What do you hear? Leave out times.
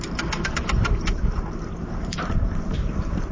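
Pontoon boat's outboard motor running steadily at trolling speed, heard close up from the stern over the churning wake.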